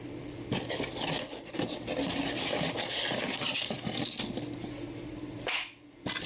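Plastic zip-lock parts bags and a cardboard box being handled: irregular crinkling and rustling with scattered sharp taps, the loudest tap near the end.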